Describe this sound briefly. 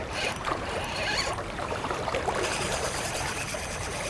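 Spinning reel being cranked to retrieve a cast blade bait, with a sharp click just as it starts, over water lapping at a rocky bank.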